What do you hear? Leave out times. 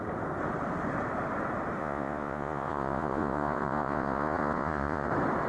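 Small ocean waves breaking and washing up a sandy beach.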